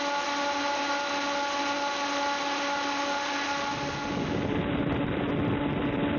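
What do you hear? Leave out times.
Contra-rotating brushless outrunner motor pair (two 4Max PP 4250-600) spinning three-bladed 13.9-inch Ramoser VarioPROP propellers at high power on a test stand.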